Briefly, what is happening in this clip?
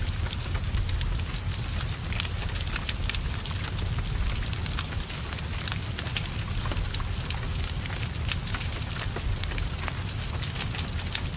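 Heavy rain falling steadily over a burning car, with a deep low rumble of the fire beneath the rain's hiss and frequent small crackles and pops.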